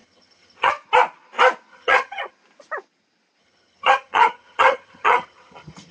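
A dog barking in two runs: about five barks, a pause of about a second and a half, then four more.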